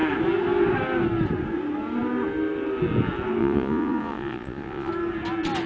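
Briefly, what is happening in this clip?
A penned herd of cattle mooing and bawling without pause, many calls overlapping one another.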